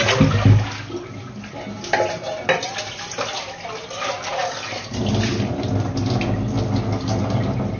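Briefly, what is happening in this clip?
Water running from a kitchen tap into a sink.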